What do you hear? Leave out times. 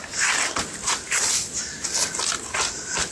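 Gloved hands scraping and scooping loose, crumbly soil: faint, irregular scrapes and rustles of falling earth, a few of them louder.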